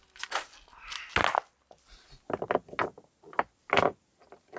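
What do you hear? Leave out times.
Scattered short knocks, scrapes and crunches of footsteps in dry undergrowth and of stones being handled and set on a dry-stone wall.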